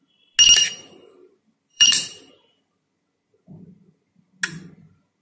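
Two short beeps from the controller board's piezo buzzer, about a second and a half apart, then a fainter click near the end.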